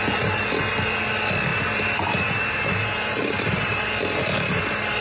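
Handheld electric mixer running steadily, its beaters creaming butter and powdered sugar in a bowl, with occasional clicks as the beaters knock against the bowl.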